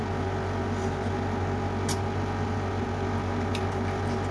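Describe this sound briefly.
Eating by hand: fingers squeezing and mixing rice with chili-sauced fish on a plate, and chewing, heard as scattered soft wet clicks and squishes over a steady background hum.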